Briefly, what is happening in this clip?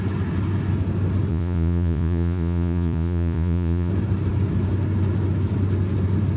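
Floatplane engine and propeller heard from inside the cabin, rising in pitch at full power during the takeoff run on the water.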